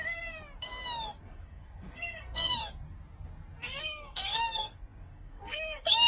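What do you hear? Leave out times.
A cat meowing at a talking cactus toy that repeats the meows back, in four quick back-and-forth pairs of short meows.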